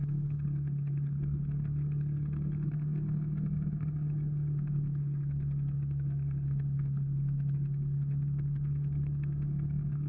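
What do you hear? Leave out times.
Small Kawasaki Ninja's parallel-twin engine running steadily at cruising speed.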